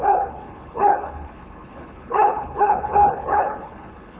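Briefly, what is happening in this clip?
A dog barking repeatedly, in short runs of one to four barks with pauses between.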